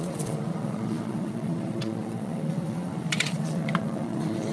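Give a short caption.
Aerosol can of WD-40-type penetrating fluid sprayed in short hissing bursts at a fitting on a 6.0 Powerstroke's high-pressure oil pump.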